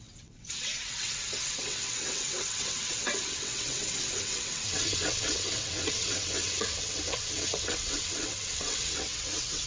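Chopped tomatoes sizzling in hot oil in a metal cooking pot, the sizzle starting suddenly about half a second in. A spoon stirs and scrapes against the pot, its clicks and scrapes coming more often in the second half.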